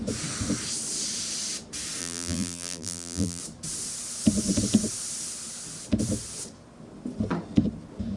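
Veda WD-182 airbrush hissing with compressed air, cut off briefly several times as the trigger is let go, then stopping about six seconds in. A few light knocks and clicks of handling follow. The airbrush is not yet drawing paint up properly while its needle is being adjusted.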